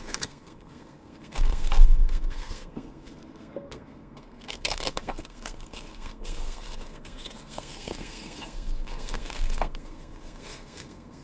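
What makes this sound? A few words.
packing material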